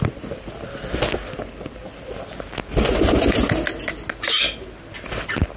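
Blue-and-gold macaw making soft, low cooing and grumbling sounds a few seconds in, then a short, high hiss-like sound; faint clicks around it.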